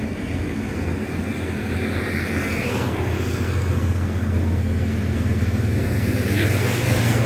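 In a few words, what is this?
road traffic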